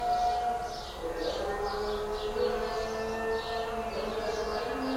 yard ambience, prayer calls from nearby and distant mosques, dogs start to howl
(Sony D50, DPA4060)
Marrakesh, Morocco, 25 February